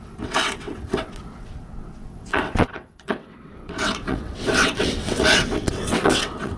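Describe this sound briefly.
Hand socket ratchet on an extension tightening a transmission mount bolt, its pawl clicking in irregular bursts of strokes.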